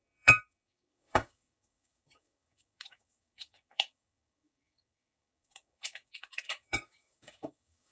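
Utensils knocking against a glass bowl of chopped pistachios: two sharp clinks about a second apart, the first with a brief ring. Then a spoon taps and scrapes through the nuts, with a quick run of small clicks near the end.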